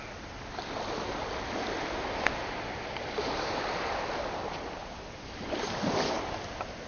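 Small sea waves breaking and washing up the sand, a steady hiss of surf that swells louder about six seconds in. A brief click about two and a half seconds in.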